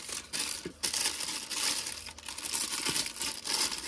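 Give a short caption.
Thin plastic garbage bag crinkling and rustling in uneven bursts as it is handled, opened out and fitted over the rim of a plastic bin.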